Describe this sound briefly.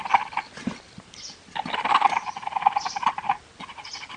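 Small knife blade scraping the old, crumbling surround and glue off a subwoofer's metal frame rim.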